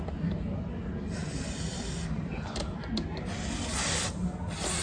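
WD-40 aerosol can spraying through its straw onto a motorcycle exhaust header pipe. There is a fainter, longer hiss about a second in, then two short, louder spray bursts near the end.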